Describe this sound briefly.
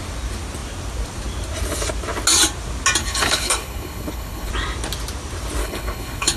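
Stainless steel bowl and plate clinking and clattering now and then as they are handled and set down.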